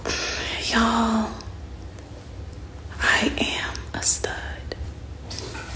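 A woman's voice, soft and half-whispered, in two short murmurs with pauses between them.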